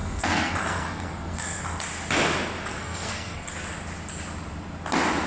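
Table tennis ball striking paddle and table: four sharp clicks spaced unevenly, the loudest near the end, each echoing in a large bare hall.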